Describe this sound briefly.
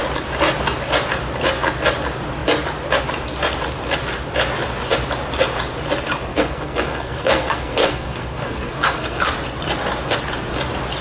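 Close-miked chewing of a mouthful of rice and fish skin.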